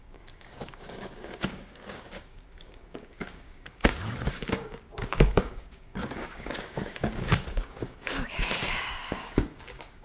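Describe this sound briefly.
Packaging crinkling and tearing as a shipping box of boxed and bagged products is opened and rummaged through.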